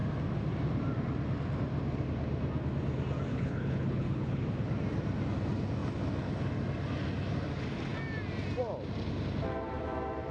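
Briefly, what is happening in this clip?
Norfolk Southern freight train's diesel locomotives running with a steady low drone.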